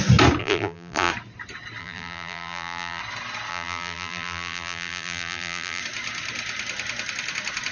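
TEAC X-7R reel-to-reel tape deck: tape playback stops and the transport clunks about half a second in, then the reels fast-wind the tape with a steady mechanical whirr that grows slowly louder, with a fine even flutter. A short click near the end.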